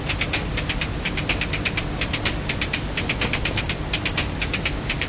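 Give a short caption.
A vinyl record playing on a DJ turntable, heard only faintly and thinly.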